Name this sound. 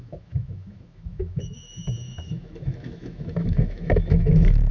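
jet ski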